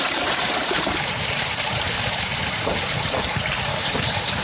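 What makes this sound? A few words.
running water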